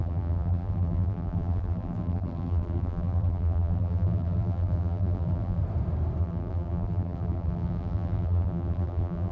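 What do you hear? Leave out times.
Steady low rumble of a car being driven, heard from inside the cabin: engine and tyre noise.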